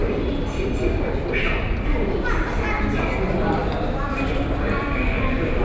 Laoximen Station, Shanghai - in the Station
walking in the Laoximen Station, Binaural recordings, Zoom H6+ Soundman OKM II
2 December 2013, 13:10